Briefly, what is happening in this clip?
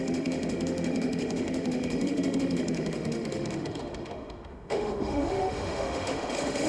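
Electric motor and gearbox of a Traxxas TRX-4 Defender RC crawler whining steadily as it creeps over stone paving.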